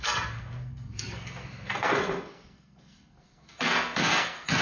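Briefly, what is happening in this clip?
A few clanks as a bench vise is adjusted and tightened.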